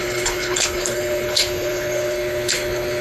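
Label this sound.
chopsticks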